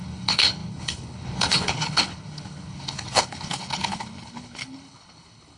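Sharp knocks and clatter of metal scale parts being set down and handled in a plastic tub, loudest about half a second in and again near two seconds in, then fading to light handling noise.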